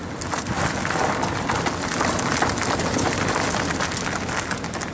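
Car tyre rolling over loose gravel and rough road edge, a dense crackle of stones crunching and pinging that sets in about half a second in, heard through a microphone mounted just beside the front wheel along with wind buffeting.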